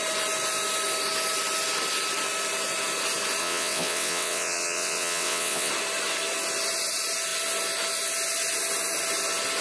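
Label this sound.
paint sprayer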